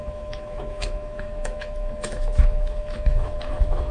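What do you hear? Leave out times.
Small scattered clicks and ticks of a hex driver turning a screw in a plastic RC buggy hub carrier, over a faint steady hum.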